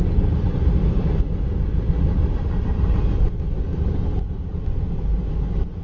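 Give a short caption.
Freight cars of a mixed manifest train, tank cars and boxcars, rolling past steadily on the rails. The wheel noise is mostly low-pitched and keeps up evenly throughout.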